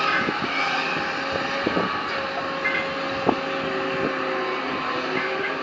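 Liebherr R944 crawler excavator working in clay: the diesel engine running steadily under load with a held whine over it, and a few sharp knocks as the bucket digs, the loudest about three and a half seconds in.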